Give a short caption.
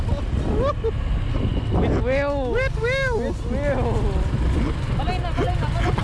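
Motorcycles on the move, a steady low rumble of engines and wind.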